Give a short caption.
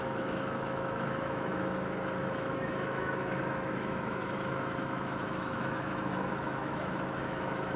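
Steady hum of machinery in a train assembly hall, a constant drone with a held whining tone over it.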